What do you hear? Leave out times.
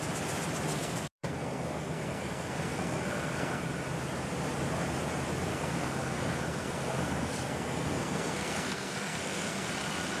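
Steady, dense running noise of rice mill machinery.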